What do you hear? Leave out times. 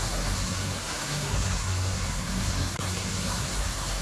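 Wind buffeting the microphone in uneven low rumbles over a steady wash of water from the Merlion fountain's jet falling into the bay, with people chattering in the background.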